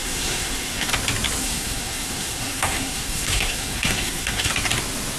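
Typing on a computer keyboard: short runs of key clicks, with one stronger keystroke about two and a half seconds in.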